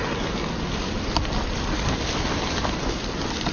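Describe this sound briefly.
Mountain bike being ridden down a dirt trail: wind rushing over the microphone and tyres rolling over the ground, with scattered small clicks and rattles from the bike.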